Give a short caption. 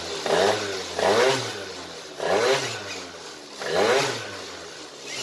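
A freshly rebuilt 49cc two-stroke Yamaha Jog scooter engine being revved by hand in about seven short throttle blips, each rising and falling in pitch.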